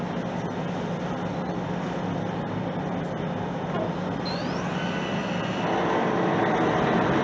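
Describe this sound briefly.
Boat engines running with a steady low drone.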